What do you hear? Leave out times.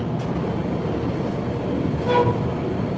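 Steady low background hum of room noise.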